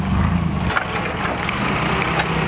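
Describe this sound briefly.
Chevrolet S10 pickup's engine running as the truck drives slowly past close by and manoeuvres at low speed.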